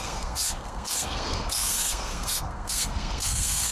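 Aerosol spray paint can spraying in short, separate bursts of hiss, about seven of them, the last one longer, as lines are painted onto a cinder-block wall.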